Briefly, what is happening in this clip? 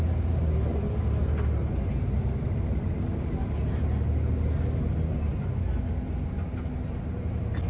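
City bus in motion, heard from inside the passenger cabin: a steady low engine and road rumble.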